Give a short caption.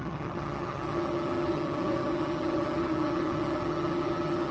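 MultiPro TIG 200A-SA IGBT inverter welder powering up: a click.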